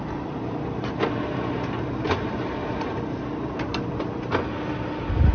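Kearney & Trecker 420 TF-17 universal horizontal milling machine running, its saddle power-feeding in with a steady gear hum. Four sharp clicks are spread through it as the feed levers are worked, and there is a low thump near the end.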